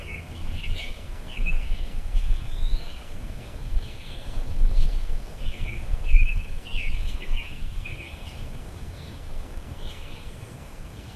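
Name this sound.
birds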